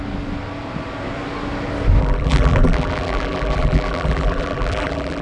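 Steady low electrical hum with a background rumble, cutting in suddenly, with a few dull thumps and knocks about one and a half to two and a half seconds in and one more a second later.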